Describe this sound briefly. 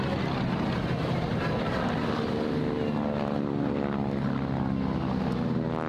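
Piston-engine propeller warbirds flying low passes, their engines droning steadily.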